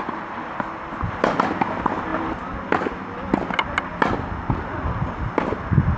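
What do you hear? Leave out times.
Tennis practice: racket strings striking the ball in sharp pops.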